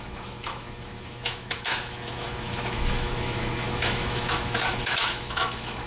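Snap ring pliers working at a stubborn snap ring on an automatic transmission's transfer gear: scattered metallic clicks and taps, busier from about four seconds in and ending with a sharp click. A faint steady hum lies underneath.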